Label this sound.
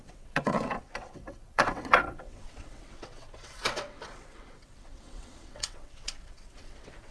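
tool handling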